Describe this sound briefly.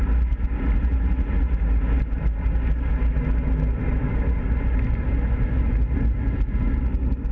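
Wind rushing over the microphone of a handlebar-mounted action camera on a road bike moving at speed, with tyre and road noise underneath and a few short clicks and knocks.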